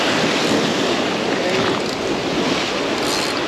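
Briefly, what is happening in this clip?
Waves washing steadily against a jetty, with wind buffeting the microphone.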